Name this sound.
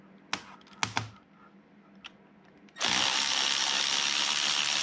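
power drill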